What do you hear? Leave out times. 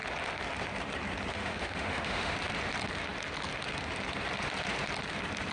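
HO scale model container wagons rolling over the track.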